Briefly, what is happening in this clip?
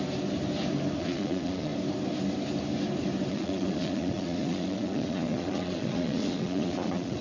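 Commercial gas wok burner running with a loud, steady rush, with occasional sharp clanks and scrapes of a ladle against the steel wok.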